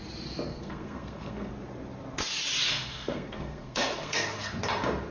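Manual floor pump inflating a tubeless bicycle tyre: a loud rush of air about halfway through, followed by several sharp snaps.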